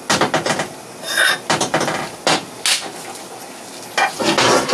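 Clicks, knocks and clinks of metal engine parts being handled: a crankshaft turned in a small engine block and its removable timing gear picked up, with two sharp clinks a little before halfway through.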